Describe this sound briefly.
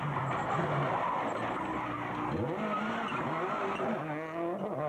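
Subaru Impreza WRC rally car's turbocharged flat-four passing at speed on a tarmac stage.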